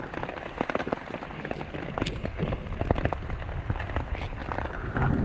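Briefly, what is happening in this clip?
Heavy rain pattering on a fly sheet, a dense run of sharp drop strikes over a steady hiss.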